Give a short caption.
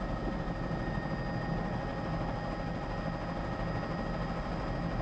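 Helicopter engine and rotor running steadily on the ground, heard from inside the cabin: a deep rumble under a steady high whine.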